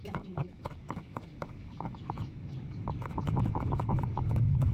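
A chef's knife mincing garlic on a plastic cutting board, the blade knocking on the board in quick, irregular chops. About three seconds in, a low hum rises underneath.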